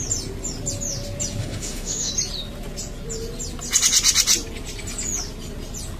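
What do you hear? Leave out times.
Jenggot mini songbird giving harsh, rasping rattle calls, the 'besetan' kept as a master voice for training other songbirds.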